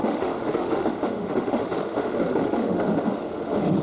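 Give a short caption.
Keikyu electric trains running past at a station, with wheels clicking over the rail joints.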